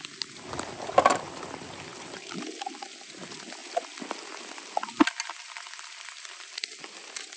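Gloved hands scraping and scooping loose soil: a steady crackling rustle broken by short clicks, with sharp knocks about half a second in and again about four and a half seconds in.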